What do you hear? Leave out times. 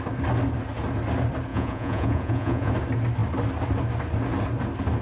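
Front-loading washing machine running a wash: the motor drives the drum while the wet laundry and water slosh inside.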